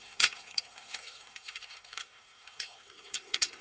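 Sharp plastic clicks and knocks as the white plastic end cover of an IKEA SY sewing machine is handled and pressed onto the machine's head. The loudest click comes about half a second in, and a quick group of clicks comes near the end.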